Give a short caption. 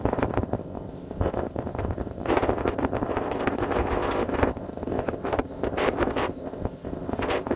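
Wind buffeting the microphone from a moving vehicle, over the low rumble of the vehicle running along a wet road.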